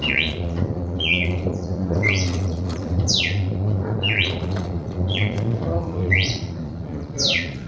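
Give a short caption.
Red-crested cardinals calling in a cage.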